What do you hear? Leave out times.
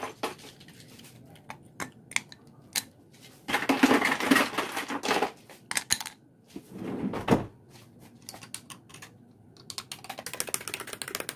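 Kitchenware handling at a drinking glass: a series of clinks and knocks as ice cubes go into the glass.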